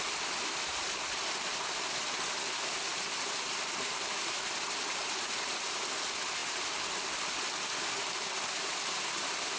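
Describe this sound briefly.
Small waterfall spilling over a rock ledge into a shallow pool: a steady rush and splash of falling water.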